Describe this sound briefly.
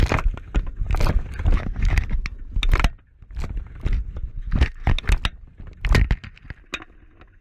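Irregular knocks, clicks, scrapes and crackles right on a GoPro camera's housing as an Arctic gray wolf noses and handles it by a chain-link fence.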